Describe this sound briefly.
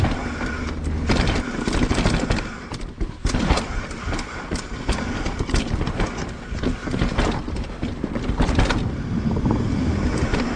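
Propain Spindrift mountain bike descending a dirt trail: knobby Schwalbe Magic Mary/Big Betty tyres rolling over dirt and roots, with frequent knocks and rattles from the bike over bumps and a low rumble of wind on the microphone.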